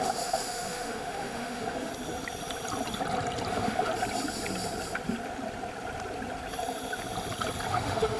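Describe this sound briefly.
Scuba regulator breathing heard underwater.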